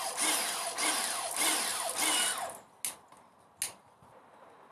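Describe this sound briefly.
Pressure washer firing a snow foam lance.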